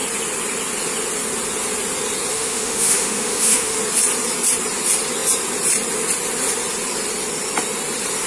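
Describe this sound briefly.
A honeybee colony buzzing steadily from an opened hive while a frame of comb is worked.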